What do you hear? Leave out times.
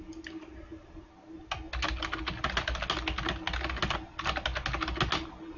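Typing on a computer keyboard: several quick runs of keystrokes with short pauses between them. A faint steady hum runs underneath.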